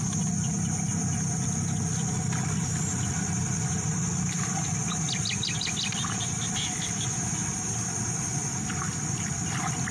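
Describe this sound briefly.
Outdoor ambience: birds chirping in several short quick runs over a steady high-pitched whine and a low rumble.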